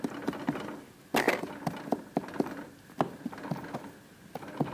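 Knife and fork clicking and knocking on a cutting board as raw chicken drumsticks are cut and pierced: irregular sharp taps, with a louder knock about one and a half seconds in.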